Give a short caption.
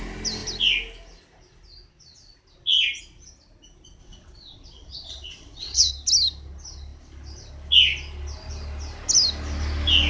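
Caged white-eye singing.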